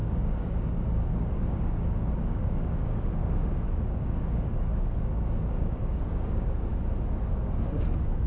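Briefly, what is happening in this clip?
Cab of a Mercedes-Benz Actros truck cruising at steady speed: a low, even engine drone mixed with road and tyre noise.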